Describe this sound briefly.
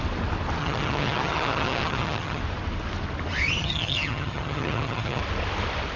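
Small waves washing and breaking against a rock ledge, with wind buffeting the microphone; the wash swells up briefly a few times.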